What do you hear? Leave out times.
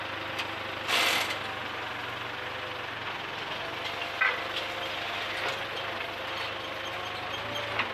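Tractor engine running steadily, heard from inside the cab.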